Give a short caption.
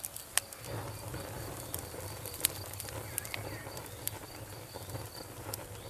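Wood fire crackling in a fireplace: a steady low rumble of burning logs with scattered sharp crackles and occasional louder pops.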